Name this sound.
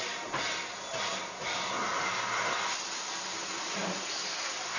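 steam locomotive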